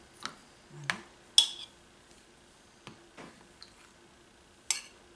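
A metal spoon digging into set yogurt and tapping against the tub and a ceramic saucer: a few scattered light clicks and clinks, the sharpest about one and a half seconds in and another near the end.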